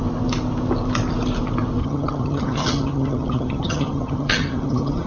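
Close-up mouth sounds of biting into and chewing a fried chicken wing: scattered soft wet smacks and clicks, over a faint steady low hum.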